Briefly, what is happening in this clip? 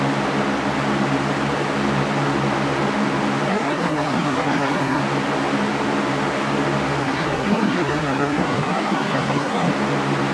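Large Mastercraft electric fan running steadily: an even rush of air, with a steady low hum underneath.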